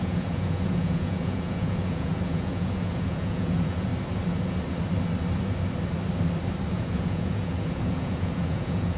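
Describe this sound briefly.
Airbus A320 full flight simulator's cockpit sound: a steady, unchanging rumble of simulated jet engine and airflow noise, mostly low, with a faint steady whine on top, heard in a single-engine go-around climb.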